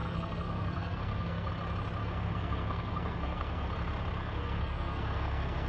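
Heavy vehicle engine running steadily at close range, with a low, even drone and no change in level.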